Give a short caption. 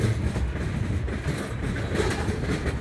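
Freight train of open-top hopper and gondola cars rolling past, a steady rumble with scattered clacks of wheels over rail joints.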